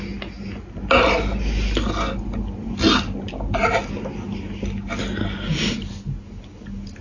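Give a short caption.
Eating sounds: a metal fork scraping and tapping on a wooden board as food is picked up, with chewing in between.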